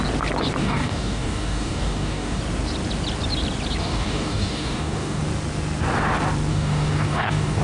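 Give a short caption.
Leopard calling.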